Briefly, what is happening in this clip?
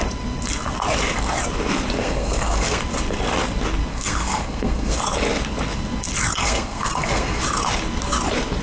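A mouthful of ice being chewed up close, with many short crunches.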